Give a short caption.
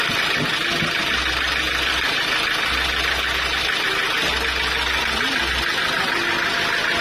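Sawmill's engine running steadily.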